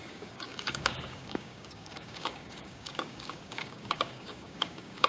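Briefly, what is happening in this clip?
Small screwdriver turning out the tiny screws that hold a laptop's Wi-Fi card.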